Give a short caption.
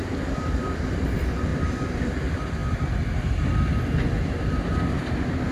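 Diesel engines of Hitachi Zaxis 470H excavators and dump trucks running steadily under load.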